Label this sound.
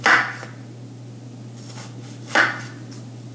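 knife chopping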